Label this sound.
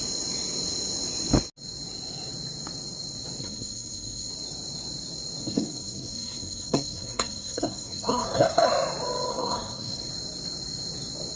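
rooster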